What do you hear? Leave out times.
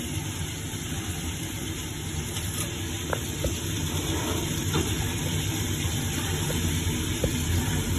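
Swing-type band saw for cutting steel dowel bars running with a steady low motor hum.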